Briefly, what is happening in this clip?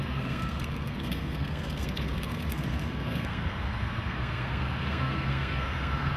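Steady outdoor city ambience: a low, even rumble like distant traffic, with a constant low hum underneath.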